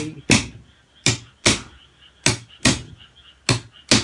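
Drumstick strikes on a white-cloth-covered drum playing a slow shuffle: the middle note of each triplet is left out, so the strokes fall in long-short swung pairs, about one beat every 1.2 seconds. Each stroke is a sharp hit with a short ring.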